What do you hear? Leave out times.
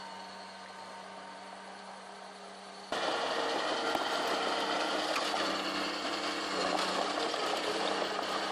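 Small crawler bulldozer's diesel engine running steadily, with its steel tracks rattling as it pushes soil.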